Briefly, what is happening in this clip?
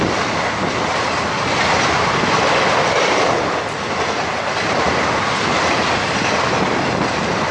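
Indian Railways express passenger coaches passing at speed close by: a loud, steady rush of steel wheels running on the track.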